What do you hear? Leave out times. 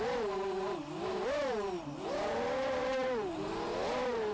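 The ZMR250 quadcopter's T-motor 1806 2300KV brushless motors and propellers whine steadily, their pitch rising and falling constantly with the throttle.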